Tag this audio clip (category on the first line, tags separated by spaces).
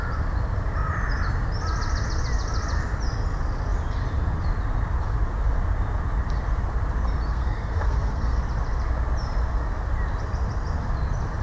Soundscapes > Nature
alice-holt-forest field-recording natural-soundscape phenological-recording raspberry-pi soundscape